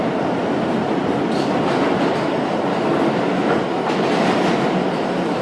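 R160B subway car running at speed through a tunnel: a steady, loud rumble of wheels on rails, with light clicks now and then.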